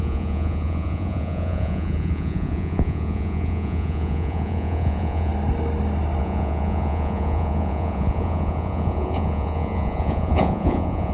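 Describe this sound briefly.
Volvo long-reach excavator's diesel engine running steadily while the hydraulic boom and arm move slowly, with a few sharp knocks from the machine.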